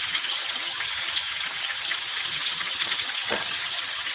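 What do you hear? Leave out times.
Flanken-cut beef short ribs sizzling steadily in olive oil in a hot nonstick frying pan, a continuous crackling hiss.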